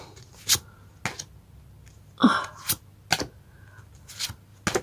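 Stiff board-game cards being handled and swapped one after another, giving a series of short sharp clicks and flicks, sometimes two close together. A short breathy noise about halfway through.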